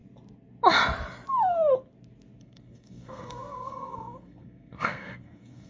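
A Maltese dog grumbling: a loud rough huff, then a short whine falling in pitch, and another huff near the end. Soft laughter comes in between.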